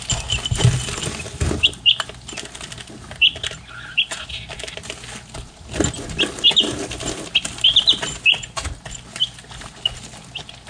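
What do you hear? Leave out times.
Three-week-old chicks pecking feed from a ceramic bowl: irregular sharp beak taps and clicks on the dish.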